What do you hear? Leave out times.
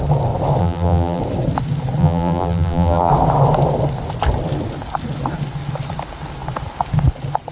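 Rain falling, with a low steady hum underneath.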